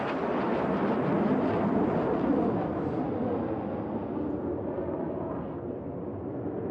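Jet noise from a BAE Hawk jet trainer's turbofan passing over the display line. It is loudest about two seconds in, then dulls as the higher part of the sound fades and the jet draws away.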